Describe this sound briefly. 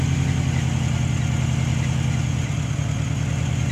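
Dodge Ram pickup engine idling steadily, with an exhaust leak at the catalytic converter that the owner says makes it run heavy.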